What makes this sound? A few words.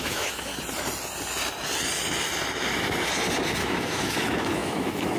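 firework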